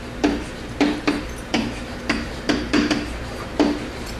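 Pen or stylus tapping and knocking against an interactive whiteboard while words are handwritten: a series of sharp taps, about two a second, each with a brief low ring.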